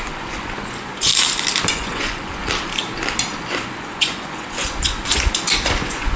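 Close chewing and crunching of crispy Bengali vegetable fritters (bora): a series of short crisp crunches, the loudest about a second in.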